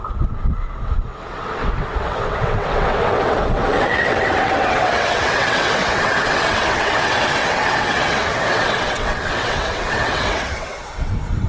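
Škoda class 151 electric locomotive and its passenger coaches passing at speed: the rumble and wheel noise build over a few seconds, stay loud for about seven seconds with a steady high whine from the wheels, then fade away near the end, leaving wind on the microphone.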